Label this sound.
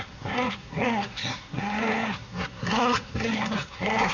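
dog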